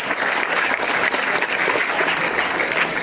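Audience applauding, many hands clapping together at a steady level.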